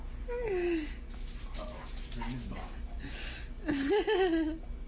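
A large black dog playing over a man lying on a rug, with short pitched vocal sounds: a falling one about half a second in and a louder, wavering one about four seconds in.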